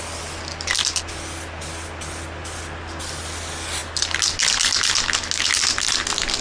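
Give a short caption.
Aerosol can of SprayMax 2K clear coat spraying in repeated short hissing bursts.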